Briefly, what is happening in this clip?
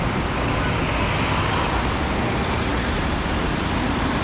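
Steady road traffic noise from cars and buses passing.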